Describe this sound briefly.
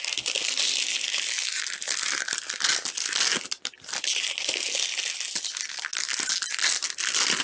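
Plastic trading-card wrappers crinkling and tearing as card packs are opened by hand: a steady run of crackling with louder flurries now and then.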